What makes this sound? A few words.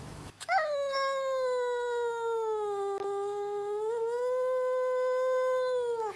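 cat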